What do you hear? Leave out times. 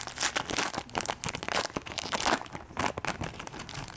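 A foil trading-card pack being crinkled and torn open by hand: a dense, irregular run of crackles.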